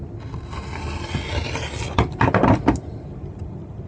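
A rotary cutter with a blunt blade rolls along a steel rule through a strip of Theraband Gold latex on a cutting mat: one scraping stroke of about a second and a half. Then comes a quick run of sharp clicks and knocks, the loudest sounds here.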